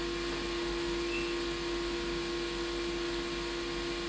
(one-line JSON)
{"title": "cologne, landsbergstreet, wood carving", "date": "2011-11-17 13:29:00", "description": "At a local timber dealer. The sound of wood carving and wood transportation in the workshop patio.\nsoundmap nrw - social ambiences and topographic field recordings", "latitude": "50.93", "longitude": "6.96", "altitude": "52", "timezone": "Europe/Berlin"}